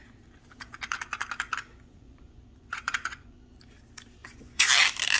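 A wrapped plastic toy capsule being shaken, the miniature inside rattling in quick clicks in two short spells. Then a loud crackle, a little before the end, as its plastic wrapper is torn open.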